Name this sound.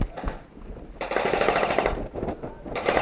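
airsoft gun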